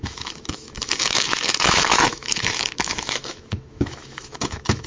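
Trading-card pack wrapper crinkling and tearing open, with small clicks of cards being handled; the loudest rustle comes about two seconds in.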